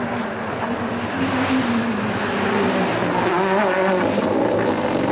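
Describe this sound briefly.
Mini Countryman JCW rally car's engine approaching and passing, growing louder as it comes near, its pitch rising and falling as the driver works the throttle through the corner.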